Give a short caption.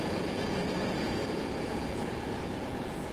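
A train running through the station.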